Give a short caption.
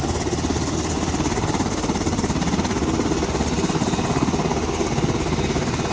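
Helicopter running at close range.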